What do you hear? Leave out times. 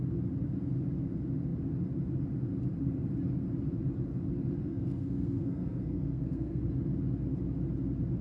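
Steady low rumble inside the cabin of a Boeing 737-800 in flight, from its CFM56-7B jet engines and the air rushing past the fuselage, heard from a window seat by the wing.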